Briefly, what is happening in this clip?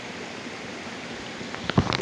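A steady rushing noise with a few sharp clicks.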